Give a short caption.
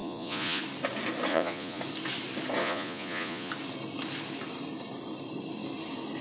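A pot of vegetable soup simmering on a gas stove: a steady hiss of bubbling broth and burner flame.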